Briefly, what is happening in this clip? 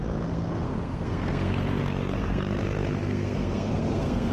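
Road traffic heard from a bicycle on the move.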